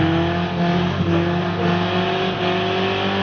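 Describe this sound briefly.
A car engine held at high revs with tyres squealing, as in a burnout. The revs dip and climb back a few times.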